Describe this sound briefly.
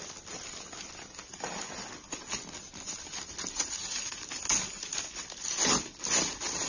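Clear plastic film wrapped around badminton rackets crinkling and rustling in irregular stretches as it is handled and pulled at.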